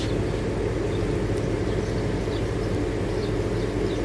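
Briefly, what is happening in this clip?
Steady low mechanical hum, like an engine or machine running.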